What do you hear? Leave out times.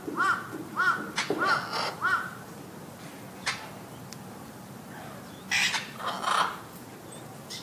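Birds calling.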